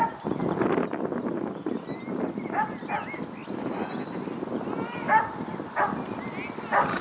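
Short arching animal calls, about five of them spread through, over a steady rush of wind on the microphone.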